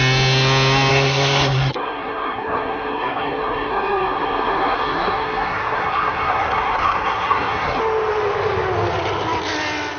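A naturally aspirated racing engine held at very high revs, heard from inside the car, its note climbing steadily. It cuts off suddenly about one and a half seconds in. A different, quieter vehicle-like sound follows, with a tone that slowly falls.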